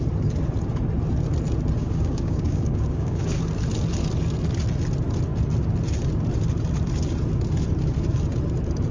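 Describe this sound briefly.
Steady low rumble of an airliner cabin in flight: engine and airflow noise.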